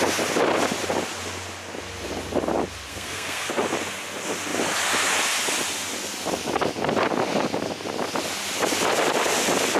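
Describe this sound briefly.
Wind buffeting the microphone over the rush and hiss of white water breaking along the side of a moving cruise ship in rough seas.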